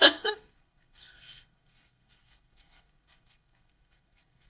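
Pen scratching on a paper comment card: a quick run of loud strokes at the start, then fainter, scattered strokes.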